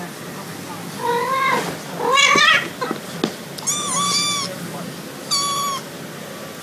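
Tabby kitten mewing: about five high-pitched mews, each under a second long. The second a half, about two seconds in, is the loudest.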